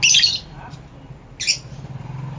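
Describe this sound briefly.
African lovebirds giving short, sharp high-pitched chirps, five in all.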